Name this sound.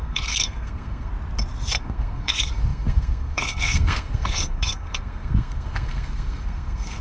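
brick jointer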